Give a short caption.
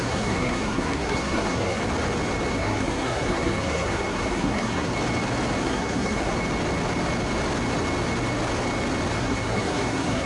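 Ship's engine-room machinery running: a loud, unbroken din of engines, pumps and ventilation, with a thin steady high whine over it.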